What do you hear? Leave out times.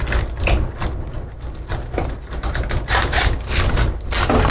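Clear plastic wrapper of a trading card pack being crinkled and torn open by hand.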